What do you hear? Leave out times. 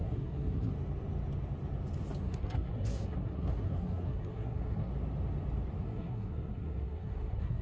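Inside a Mercedes-Benz Actros truck cab, the diesel engine is running on the move with a steady low drone, and its note rises as the truck pulls away.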